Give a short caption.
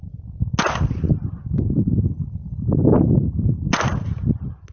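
Smith & Wesson M&P 15-22 semi-automatic .22 LR rifle firing Federal AutoMatch rounds in slow single shots.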